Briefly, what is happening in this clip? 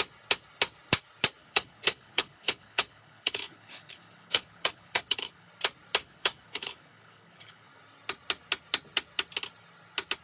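Blacksmith's hand hammer forging leaf spring steel on an anvil.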